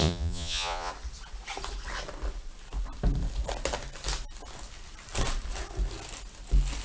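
Plastic shrink-wrap being torn and crinkled off a trading-card box, in a string of irregular rustling bursts, with the cardboard box being handled.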